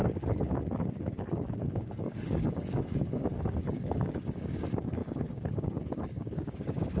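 Strong wind rumbling and buffeting against the microphone at sea, a loud, continuous, irregular roar, with waves washing around an outrigger boat.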